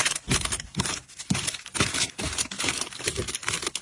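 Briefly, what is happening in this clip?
Plastic-wrapped tissue and wipe packs crinkling and rustling as they are handled and packed tightly one after another into a drawer.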